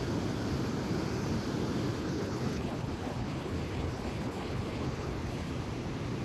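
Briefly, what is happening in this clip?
Steady rush of water from a waterfall pouring over rocks.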